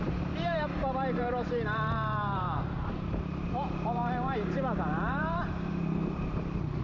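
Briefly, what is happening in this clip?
Motorbike engine running steadily at cruising speed, with wind and road noise. A person's voice sounds over it in several short stretches without clear words.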